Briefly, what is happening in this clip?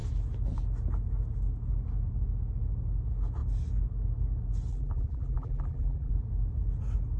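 Steady low rumble of a semi truck's idling diesel, heard from inside the sleeper cab, with faint pen scratches and paper rustles on the table.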